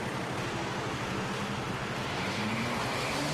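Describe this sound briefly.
Porsche Carrera GT's V10 engine revving up through several rising runs as the car accelerates away.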